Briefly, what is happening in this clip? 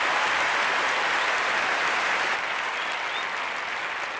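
Crowd applauding: a loud, dense clapping that slowly dies down.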